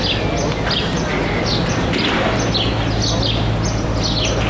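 Small birds chirping over and over: short, quick, downward-sliding chirps, several a second. A steady low hum runs underneath, and a brief rush of noise comes about two seconds in.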